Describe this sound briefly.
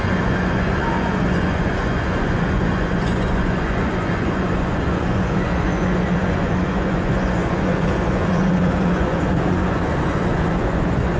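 Large diesel engine running steadily, a constant low hum over a wash of noise.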